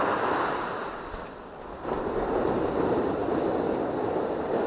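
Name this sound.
ocean waves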